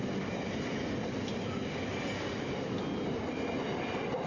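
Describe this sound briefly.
A train running along the line: a steady dense rail rumble of wheels on track.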